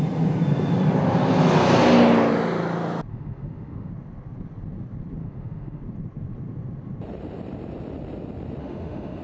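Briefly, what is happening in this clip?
Mercedes S63 AMG Coupe's twin-turbo V8 in two drive-bys cut together.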